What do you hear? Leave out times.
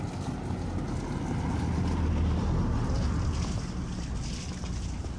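Outdoor street ambience.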